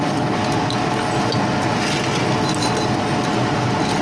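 Fat sizzling on a freshly air-fried smoked pork hock in the open basket, with scattered sharp crackles and pops, over a steady hum.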